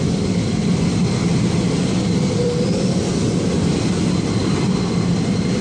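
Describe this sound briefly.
Jet engines of Thunderbirds F-16 Fighting Falcons running at idle and taxi power, a steady roar with a faint high whine that drifts in pitch.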